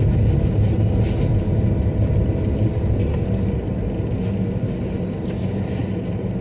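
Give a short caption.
Car engine and road noise heard from inside the cabin while driving: a steady low rumble with a faint hum that swells slightly now and then.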